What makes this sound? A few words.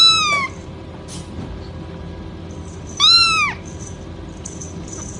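cat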